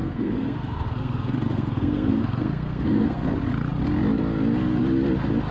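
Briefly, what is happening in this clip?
Dirt bike engine running under constantly changing throttle, its pitch rising and falling as it picks over a rocky trail, with frequent knocks and clatter from the bike.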